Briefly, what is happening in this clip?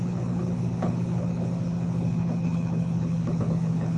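GE Profile UltraFast combo washer-dryer spinning: a steady motor hum whose pitch slowly falls, with scattered sharp knocks throughout. The knocking comes at high spin, and the owner is unsure whether it is normal.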